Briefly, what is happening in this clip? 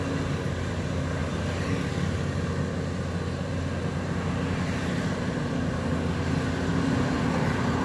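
Volvo EC210 crawler excavator's diesel engine running steadily under working load, with a few brief rising whines.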